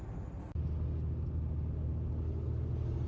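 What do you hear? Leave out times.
Semi truck's Detroit Diesel Series 60 12.7-litre engine running at highway speed, heard inside the cab along with road noise.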